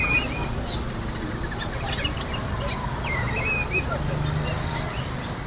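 Caged songbirds giving a few short, thin chirps over the steady background noise of a busy bird market.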